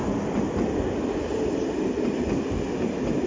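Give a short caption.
BB 26000 electric locomotive and its Intercités coaches running in along the platform.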